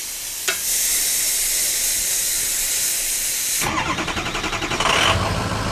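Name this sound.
sizzling meat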